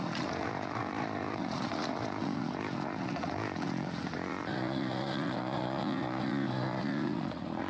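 Dirt bike engine running hard on an off-road trail, its revs rising and falling repeatedly as the rider works the throttle and gears.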